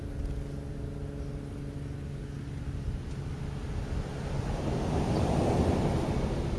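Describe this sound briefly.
Steady engine drone.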